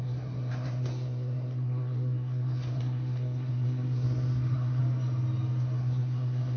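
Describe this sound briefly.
A steady, low mechanical drone, like a motor or engine running continuously.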